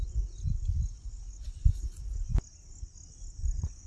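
Steady high-pitched insect chirring, with irregular low thumps and a few sharp clicks, the loudest click about two and a half seconds in.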